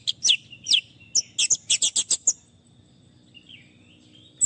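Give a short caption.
Orange-headed thrush singing.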